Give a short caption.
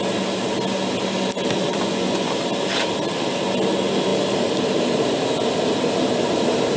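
Embraer 195's GE CF34 turbofan engines heard inside the passenger cabin, running steadily at taxi power.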